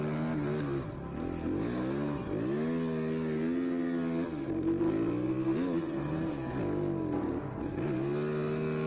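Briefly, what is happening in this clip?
2007 Yamaha YZ450F's 450 cc four-stroke single-cylinder engine, on a 2moto snowbike track conversion, revving up and down again and again under load in deep powder.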